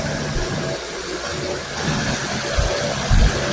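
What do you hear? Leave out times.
PM-727M milling machine running, its spindle turning an end mill through a conventional-milling pass along the wall of a groove, a steady mechanical hum. A few short low thumps stand out above it.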